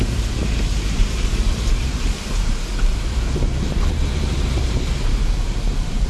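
Inside a Ford car driving on beach sand: a steady low rumble of engine and tyres, with wind buffeting the microphone in irregular gusts.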